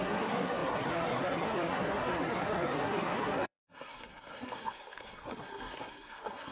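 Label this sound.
stream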